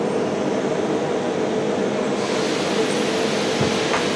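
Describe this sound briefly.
Steady drone of foundry machinery with a rumble and several held hums.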